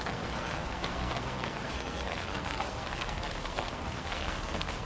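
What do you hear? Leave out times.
Steady rain falling, with many small sharp drop ticks over a constant low rumble.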